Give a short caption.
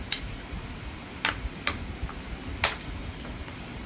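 Small plastic toy pieces being handled and set down, giving a series of irregular sharp clicks and clacks.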